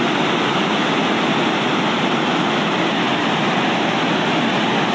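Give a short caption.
Partly frozen waterfall rushing steadily, its water still pouring through the ice.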